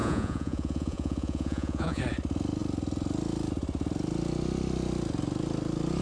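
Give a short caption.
Yamaha YZ250F's four-stroke single-cylinder engine running hard, its revs rising and falling with the throttle.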